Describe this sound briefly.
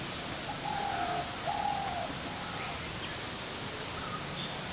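Outdoor bird ambience.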